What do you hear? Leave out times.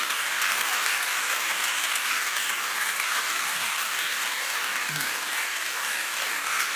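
An audience applauding: many people clapping steadily at a constant level.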